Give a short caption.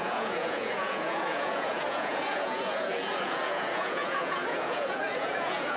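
Crowd chatter: many people talking at once, their voices overlapping at a steady level.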